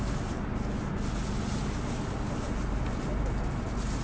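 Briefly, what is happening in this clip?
Nissan Diesel Space Runner RA city bus under way, heard from inside the cabin: a steady low hum of the diesel engine mixed with road noise.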